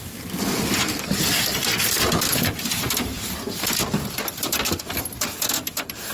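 Large flathead catfish flopping in a landing net on a wet boat floor: an irregular busy run of wet slaps, rustling and knocks.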